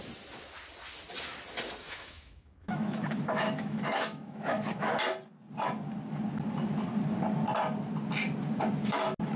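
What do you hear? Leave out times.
Steel knocks and clanks as a heavy bulldozer corner tip (end bit) is handled and fitted against the blade's steel corner, over a steady machine hum.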